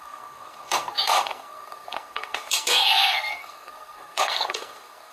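Sharp plastic clicks and clacks of a hard plastic Zyuoh Cube toy being handled and turned, in small groups about a second in, near three seconds in and again about four and a half seconds in.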